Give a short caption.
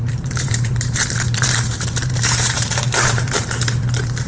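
Trading-card pack wrappers crinkling and tearing open and cards being handled, in three bouts of crackling with quieter stretches between. A steady low hum runs underneath.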